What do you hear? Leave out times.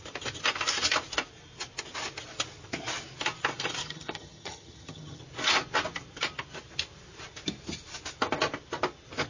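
Irregular clicks, knocks and light scrapes of the plastic and metal parts of an HP LaserJet Pro MFP M125a laser printer being handled during repair work, some sharp and loud, others faint.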